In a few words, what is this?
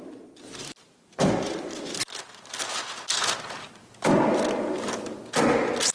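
roof work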